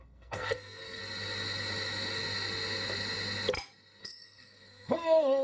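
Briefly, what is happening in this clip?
Surface grinder's abrasive wheel grinding steel on a magnetic chuck.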